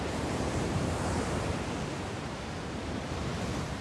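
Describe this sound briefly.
Ocean waves breaking, with wind.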